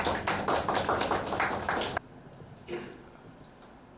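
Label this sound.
applause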